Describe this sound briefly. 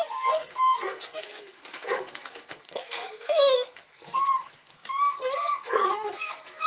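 A litter of six-week-old Weimaraner puppies whining and squealing, many short high calls overlapping in a rapid, almost continuous chatter.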